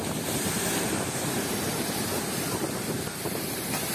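Strong waves breaking and washing in foam over a sandy shore, a steady rush of surf, with wind buffeting the microphone.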